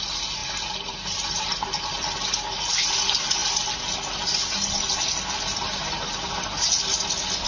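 Banana kofta ball deep-frying in hot oil in an iron kadhai: steady sizzling and bubbling with fine crackling, swelling slightly in short spells.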